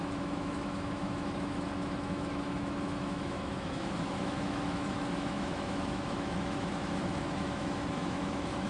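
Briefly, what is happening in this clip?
John Deere 9600 combine's six-cylinder turbo diesel running at a low idle.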